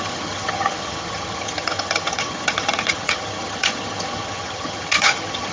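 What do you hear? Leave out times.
Scattered light taps, clicks and scrapes of chipboard pieces and craft tools being handled on a craft mat.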